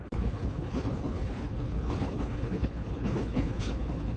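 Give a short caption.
Local train running along the track, a steady rumble with wheels clicking over rail joints.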